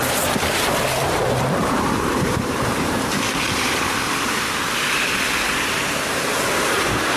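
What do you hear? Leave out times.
Water jetting high out of a burst pipe in the road, a steady rushing hiss that grows louder as it is approached, with wind buffeting the microphone.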